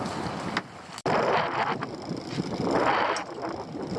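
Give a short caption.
Wind buffeting the microphone over the sea noise of a small open boat.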